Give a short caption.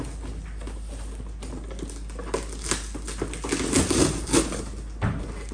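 Cardboard carton wrapped in plastic film being cut open with scissors and its flaps pulled open: plastic crinkling and cardboard rustling and scraping in irregular bursts, with small clicks.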